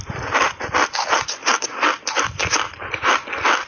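A mouthful of matcha-powder-coated block ice being chewed, with rapid crisp crunches about four a second as the ice cracks between the teeth.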